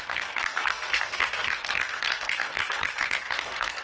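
Audience applauding, many people clapping at once in a dense, steady patter.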